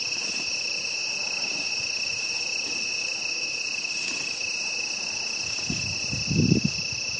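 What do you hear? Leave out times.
A steady chorus of crickets trilling.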